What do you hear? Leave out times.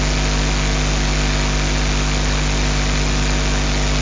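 Steady electrical mains hum with hiss: background noise of the recording, with no other sound.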